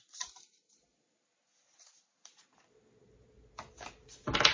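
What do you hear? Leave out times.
Tarot cards being shuffled and handled, with quick clicks and a few sharper slaps.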